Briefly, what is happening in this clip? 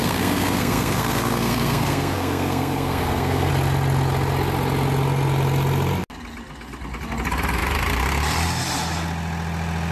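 Diesel tractor engines running hard under load while hauling a loaded trolley through mud. First comes a Sonalika DI-50 RX.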